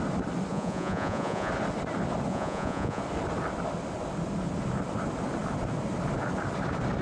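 Storm wind rushing and buffeting the microphone: a steady low rumbling noise with no distinct strikes or tones.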